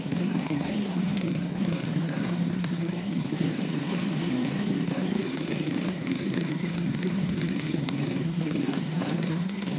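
Engines of two dirt bikes running steadily as the bikes crawl through deep mud.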